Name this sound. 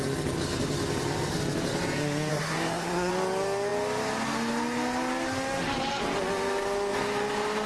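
race car engine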